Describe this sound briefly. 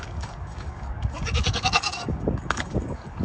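Goats bleating.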